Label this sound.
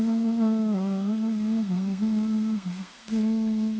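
humming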